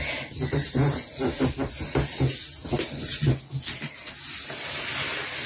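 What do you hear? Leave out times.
Hands rubbing and smoothing a sheet of paper pressed over a gel printing plate to transfer the print: a faint papery rustle with scattered soft taps.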